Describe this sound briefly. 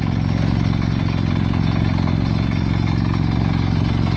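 FYX180 crawler water well drilling rig running steadily while drilling: its diesel engine runs under load, mixed with the hiss of compressed air blowing rock dust out of the hole.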